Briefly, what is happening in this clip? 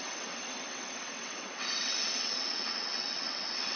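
Approaching train's wheels squealing on the rails in several steady high pitches over a continuous rolling rumble.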